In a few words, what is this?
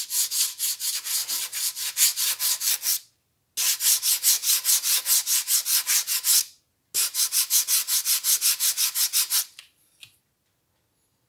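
sanding block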